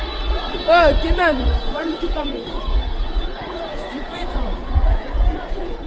Collège Twinger, rue Ovide, Strasbourg, France - Alarm testing, collège Twinger, Strasbourg, FRANCE
Recording by the student, during an alarm test on friday morning, with ZOOM H2.
LATI Program 2017